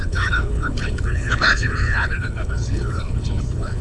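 Muffled film dialogue played from a television and picked up off the set's speaker, over a steady low hum.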